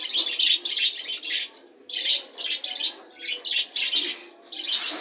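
Caged budgerigars chirping in quick shrill runs of short notes, with a pause about one and a half seconds in before they start again. Near the end a rustling noise comes in.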